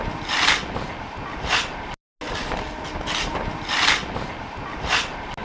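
Passenger train running noise: a steady low rumble with rushes of hiss roughly once a second, cutting out briefly a little over one and a half seconds in.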